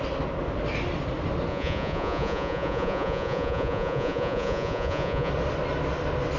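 Budapest M2 metro train running between stations, heard from inside the carriage: a steady rumble with a constant whine and a few faint clicks from the wheels on the rails.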